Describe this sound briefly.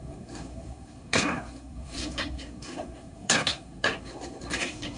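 Chopsticks clicking and beans dropping into small dishes as beans are picked up one at a time.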